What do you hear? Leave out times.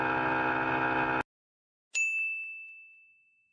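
Yamaha YBR 125's single-cylinder four-stroke engine held at full throttle near top speed, its pitch steady, with wind noise.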